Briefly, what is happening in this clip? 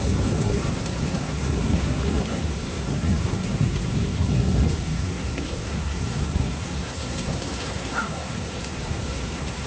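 Heavy thunderstorm downpour hissing steadily on the yard and patio.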